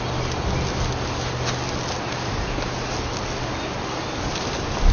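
Paint roller on an extension handle rolling paint onto the wooden greenhouse framing with a faint sticky hiss, and being reloaded in the paint tray. Low thumps come right at the start and again about five seconds in.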